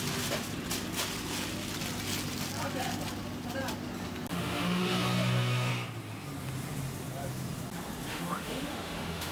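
Aluminium foil crinkling as a burger is wrapped, over a steady machine hum of a busy kitchen with background voices. About four seconds in, a louder drone rises for about a second and a half, then falls away.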